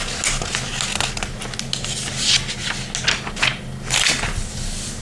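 Paper pages of a textbook being leafed through: a run of rustling swishes and small clicks as pages are turned, the loudest swish about four seconds in.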